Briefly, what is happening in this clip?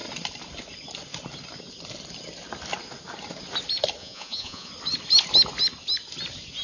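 Animal calls in a quail brooder.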